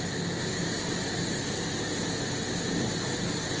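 Steady, faint hiss of room tone with a few thin high tones running through it, and one faint tick near the end; no distinct sound from the work stands out.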